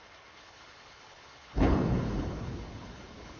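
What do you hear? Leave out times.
Steady rain falling.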